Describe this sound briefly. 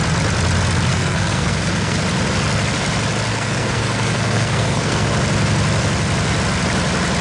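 A6M5 Zero fighter's Nakajima Sakae 21 fourteen-cylinder twin-row radial engine running steadily at idle during a ground run, with the propeller turning.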